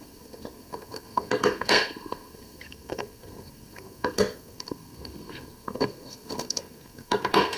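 Small 3D-printed plastic rocket-engine nozzles being pressed into sockets on a 3D-printed model's base: sharp plastic clicks and snaps in three louder clusters a few seconds apart, with light handling ticks between.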